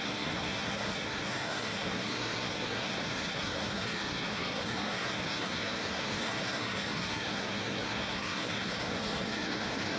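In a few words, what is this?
waterfall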